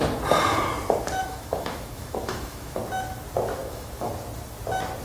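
Hard-soled shoes walking away across a hospital room floor, the steps growing fainter, while a bedside patient monitor beeps.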